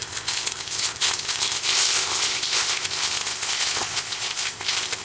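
Soft fabric crinkle book crinkling continuously as a baby's hands squeeze and crumple it, a dense crackling rustle.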